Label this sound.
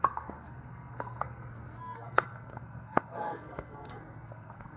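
pickleball paddle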